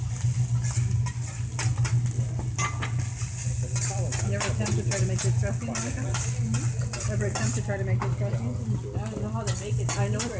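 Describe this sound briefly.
Fried rice sizzling on a steel teppanyaki griddle while a metal spatula scrapes and taps the plate over and over, pushing the rice into shape.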